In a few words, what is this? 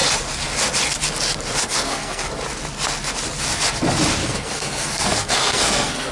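handling noise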